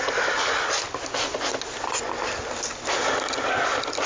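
Cats clambering through a carpeted cat tree: faint scattered rustling with light taps and scrapes at irregular intervals.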